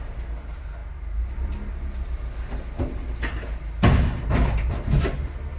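A vehicle engine idling with a steady low rumble, with a few sharp knocks and a loud burst of clunking and clattering about three and a half seconds in.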